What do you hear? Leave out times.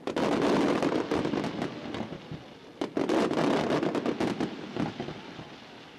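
Fireworks display.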